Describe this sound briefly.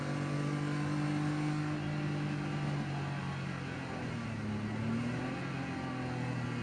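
BMW E30 325i's M50B25 2.5-litre straight-six pulling hard, heard from inside the cabin.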